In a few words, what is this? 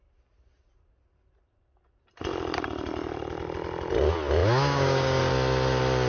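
chainsaw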